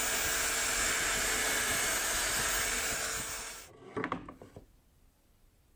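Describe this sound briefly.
Trim router with a slot-cutting bit running and cutting into a plywood edge.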